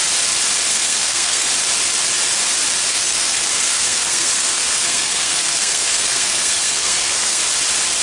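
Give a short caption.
Loud, steady static hiss that stays even throughout, with a few faint steady hum tones underneath.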